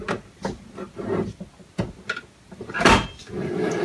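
Plastic carbonating bottle being screwed into a SodaStream Jet drinks maker: small scraping clicks of plastic on plastic, then one sharp knock about three seconds in as the bottle seats or the machine is set back upright, followed by softer handling noise.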